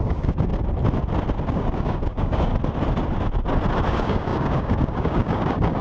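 Wind buffeting the camera microphone: a loud, continuous rumble.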